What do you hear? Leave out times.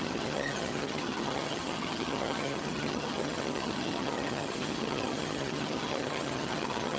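Empty coal train passing close by: the steel wheels of the empty coal cars rolling on the rail in a steady, loud rumble and rattle that does not let up.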